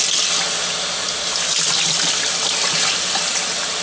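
Kitchen faucet running steadily into the sink while soapy hands are rinsed under the stream, the water splashing off the hands.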